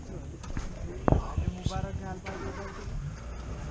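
Low, hushed voices among crowded open safari jeeps, with a sharp knock about a second in, over the low running of a vehicle engine.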